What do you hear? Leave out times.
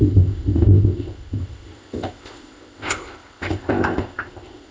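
A metal-framed neon sign being shifted and set down on a workbench.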